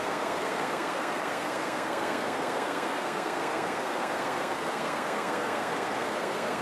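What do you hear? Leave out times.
Steady, even rushing of a mountain stream's flowing water.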